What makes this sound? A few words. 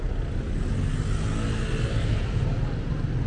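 motor vehicle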